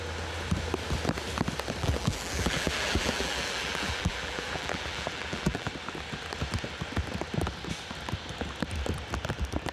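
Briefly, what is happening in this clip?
Steady rain falling on a wet city street, with many sharp individual drop hits close to the microphone.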